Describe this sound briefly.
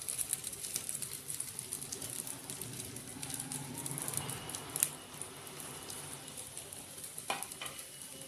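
Paneer-stuffed bread rolls sizzling as they shallow-fry in hot oil and butter in a nonstick pan.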